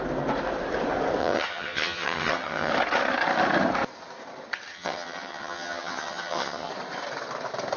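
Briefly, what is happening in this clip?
Skateboard wheels rolling and grinding on concrete, broken by sharp clacks of the board popping and landing.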